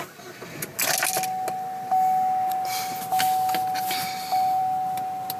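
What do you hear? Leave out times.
Keys jangling and clicking handling noise.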